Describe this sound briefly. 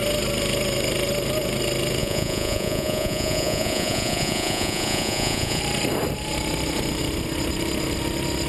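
Racing go-kart engine heard close up from the kart itself, running hard under racing load, its pitch climbing and falling as the driver accelerates and lifts through the corners, with brief drops in revs a few times.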